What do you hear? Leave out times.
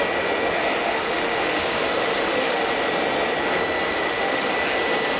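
Electric drive of a 1/14-scale radio-controlled model machine running steadily, a constant mechanical whine with a high steady tone.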